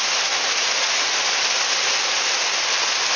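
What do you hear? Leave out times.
A man-made waterfall's single column of water falling into a shallow pool: a steady splashing hiss that holds even throughout.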